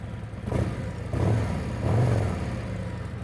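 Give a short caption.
2024 Harley-Davidson Road Glide's Milwaukee-Eight 117 V-twin idling through Khrome Werks slip-on mufflers with louvered baffles.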